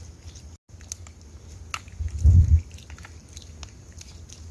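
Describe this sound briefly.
Wooden spoon stirring a chilli, salt and paste sauce in a glass bowl: faint clicks and scrapes against the glass, with a few soft low thumps.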